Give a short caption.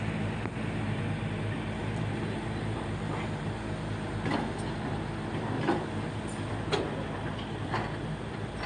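Diesel engines of several Caterpillar hydraulic excavators running steadily under load while digging earth.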